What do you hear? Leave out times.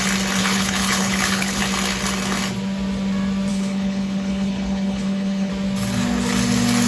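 Electric arc welding.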